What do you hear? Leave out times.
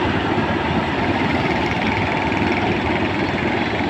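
Goods train rolling along the track, a steady rumble of wheels on rails that slowly fades.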